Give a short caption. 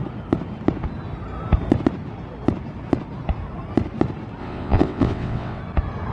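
Aerial firework shells bursting in quick succession.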